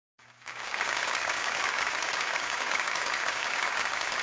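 Audience applauding. The clapping starts about half a second in and holds steady.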